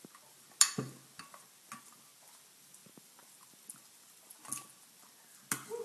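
A metal spoon clinking against a ceramic bowl and against a dog's mouth as soup is spooned in, with soft eating sounds between. The clicks come scattered: a sharp one just before a second in, a few lighter ones after, one near five seconds and a small cluster around six seconds.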